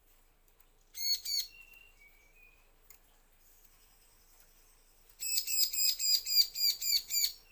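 Bar-winged prinia (ciblek) calling: two sharp notes, a few soft thin whistles, then a fast run of about ten loud clipped notes, some five a second, near the end.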